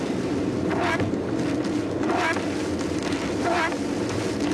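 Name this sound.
windshield wiper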